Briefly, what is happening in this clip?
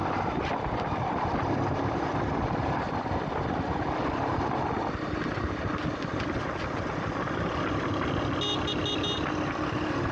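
Motorcycle engine running while riding along a road. The engine note climbs gradually.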